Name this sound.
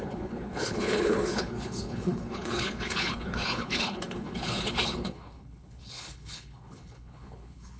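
metal parts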